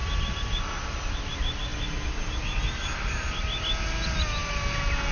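Whine of an RC model A-10 Warthog jet's engines passing overhead, its pitch slowly sliding, over a low rumbling noise. Birds chirp in short quick runs of four or five notes.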